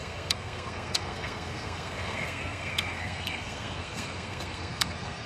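Outdoor ambience: a steady low background noise with about half a dozen sharp, scattered clicks and faint bird chirps about two and a half seconds in.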